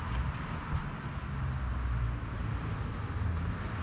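Steady low rumble and hiss of background noise, with a faint click about a second in.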